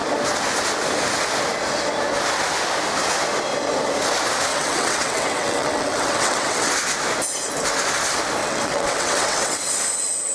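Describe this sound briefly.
Autorack freight cars rolling past close by: a steady rumble and clatter of steel wheels on rail.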